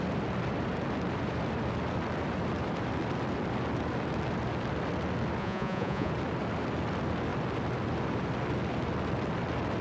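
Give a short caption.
Single-engine light airplane in cruise flight: a steady engine and propeller drone buried in heavy wind rush on a microphone mounted outside the plane, unchanging throughout.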